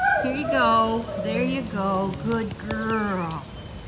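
A muzzled dog whining and moaning in a series of drawn-out calls that fall in pitch: its protest at wearing a muzzle for the first time.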